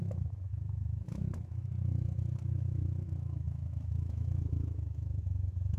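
Motorcycle engine running steadily while riding over a rough, rocky dirt road, with the bike rattling over the stones. There are sharp knocks at the start and about a second in.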